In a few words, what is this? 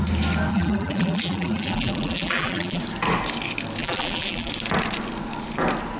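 footsteps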